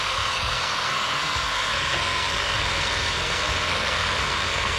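Battery-powered handheld pressure washer running, its motor and high-pressure water jet making a steady, unbroken hiss.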